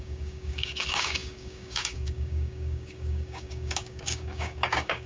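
Irregular small clicks and rattles of plastic and metal from hands working RAM SIMMs in and around the memory sockets of a Macintosh LC logic board, over a faint steady hum.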